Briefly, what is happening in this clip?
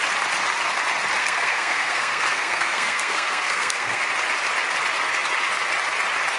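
An audience applauding steadily.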